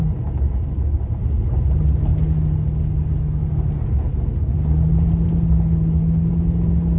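Toyota Tacoma pickup driving on a gravel road, heard from inside the cab: a steady engine hum over a continuous low rumble of tyres on gravel. The hum drops out briefly about three and a half seconds in.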